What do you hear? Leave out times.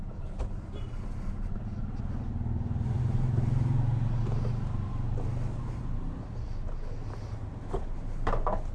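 A cardboard helmet box is handled and its flaps opened.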